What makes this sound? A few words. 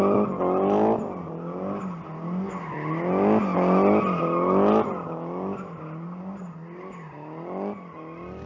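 drift car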